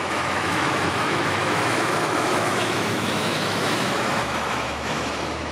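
Street traffic: cars passing, a steady rush of tyre and engine noise that swells and eases a little near the end.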